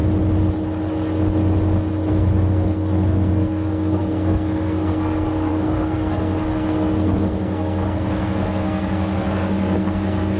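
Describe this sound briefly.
Airboat's engine and large air propeller running at cruising speed as the boat skims across the marsh. It is a loud, steady drone of even pitch that swells and dips slightly a few times.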